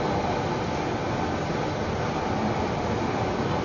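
Spice paste sizzling steadily in hot oil in a frying pan as it is sautéed.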